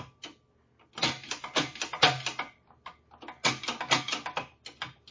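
Metal clicks and rattles from the shifter linkage on a SADEV sequential transmission as its parts are worked by hand, coming in three short bursts.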